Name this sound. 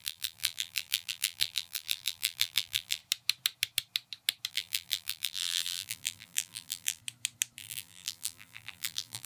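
model kit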